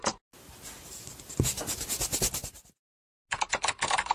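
Felt-tip marker scribbling on a drawing surface, a scratchy rapid stroking for about two seconds. Short bursts of quick keyboard-typing clicks come at the very start and again near the end.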